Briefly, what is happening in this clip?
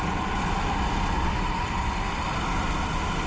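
Go-kart at racing speed, heard from the driver's seat: a steady low rumble under a motor whine whose pitch slowly rises and falls through the corners and straights.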